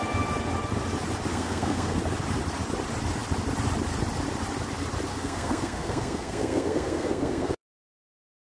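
Small motorboat under way: its outboard motor running under steady wind and water noise. The sound cuts off suddenly near the end.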